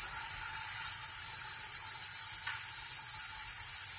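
Compressed air hissing steadily out of a 2006 Freightliner's air brake system while the trailer release valve is held in, bleeding the air tanks down toward zero pressure.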